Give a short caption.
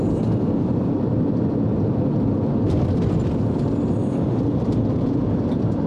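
A motorhome driving along a road: a steady low rumble of engine and tyres on the tarmac.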